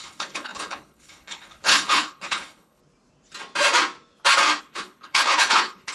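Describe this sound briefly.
Hand file rasping back and forth on the steel edge of a bicycle fender patch piece, trimming it to fit snugly before welding.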